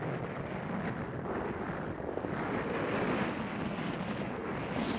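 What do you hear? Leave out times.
Wind buffeting the camera microphone at downhill speed, a steady rushing rumble, mixed with skis or a snowboard sliding over packed, groomed snow.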